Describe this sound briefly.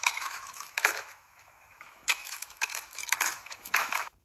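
A crackling, crunching noise close to the microphone.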